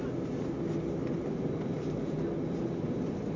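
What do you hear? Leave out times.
Steady cabin rumble of an Airbus A320 taxiing, heard from inside the cabin over the wing, with the engines at low taxi thrust and a faint low drone. A few faint clicks come through.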